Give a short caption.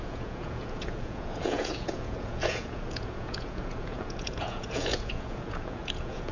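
Close-miked eating: wet chewing and lip smacks with irregular short clicks, over a steady low hum.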